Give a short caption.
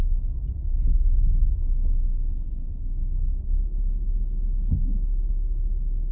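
Low, steady rumble of a car moving slowly, engine and road noise heard from inside the cabin.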